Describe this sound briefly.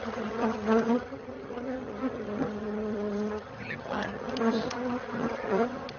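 Honeybees buzzing around an open hive: a steady hum.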